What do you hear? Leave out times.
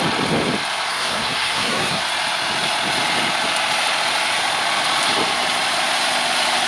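John Deere 6R 250 tractor's six-cylinder diesel engine running steadily under load as it pulls a reversible plough and press.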